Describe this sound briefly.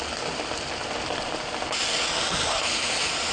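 Rohu fish roe bhuna sizzling in oil in a nonstick wok while a wooden spatula stirs and scrapes it, with light clicks of the spatula against the pan.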